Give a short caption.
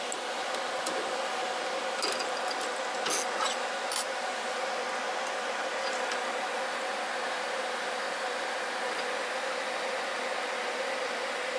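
Shop blower fan humming steadily while a bit is changed in a drill press chuck, with scattered light metal clicks and taps.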